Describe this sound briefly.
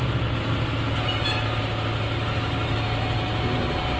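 Car engine running in slow, congested traffic, heard from inside the cabin as a steady low hum, with faint road traffic outside.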